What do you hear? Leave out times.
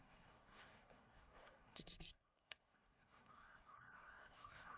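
Gundog whistle blown close by.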